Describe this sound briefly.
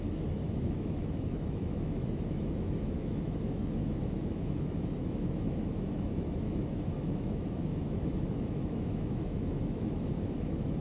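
Steady low rumble of a Boeing 787's cabin in flight: engine and airflow noise heard from a window seat.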